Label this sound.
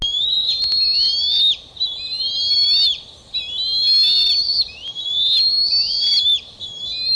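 bald eagle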